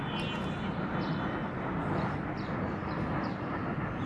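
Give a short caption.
Jet engines of four fighter jets flying over in formation.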